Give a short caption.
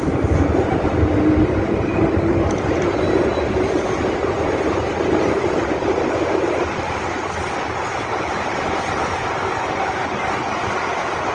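MTR Tsuen Wan Line M-train.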